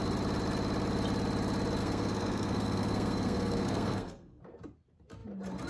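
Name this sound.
sewing machine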